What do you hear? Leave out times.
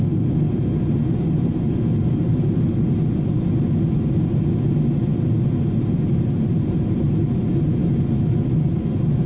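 Steady cabin roar of a Boeing 777-300ER in flight shortly after takeoff, heard from a window seat: engine noise and airflow over the fuselage make a deep, even rumble. A couple of faint steady tones sit above it.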